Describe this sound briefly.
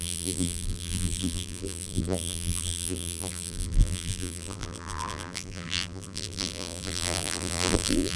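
Spinning reel being cranked, winding in a sabiki rig with horse mackerel on the hooks, its gears giving soft repeated clicks over a steady low rumble of wind on the microphone.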